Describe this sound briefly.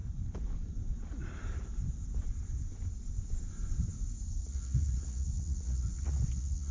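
Footsteps on a dirt and gravel track under a constant low rumble, with a steady high-pitched insect drone.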